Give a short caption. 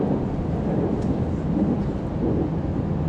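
Steady running noise of a BART train at speed, heard from inside the passenger car: wheels on rail with a low, even hum underneath.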